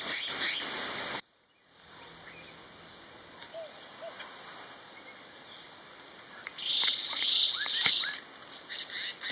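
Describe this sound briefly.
Black-naped monarch calling.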